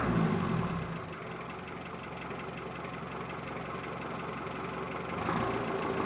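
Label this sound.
diesel engine exhaust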